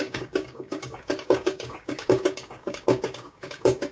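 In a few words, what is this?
clicking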